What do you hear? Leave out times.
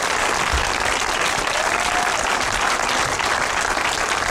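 Theatre audience applauding steadily.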